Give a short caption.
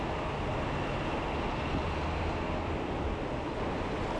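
Steady city street traffic heard while riding an e-bike among cars: car engines and tyres blended into an even noise with a constant low rumble.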